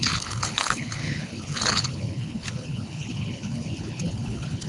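Plastic scratcher scraping the coating off a scratch-off lottery ticket resting on brick, in a few short scratching strokes over the first three seconds.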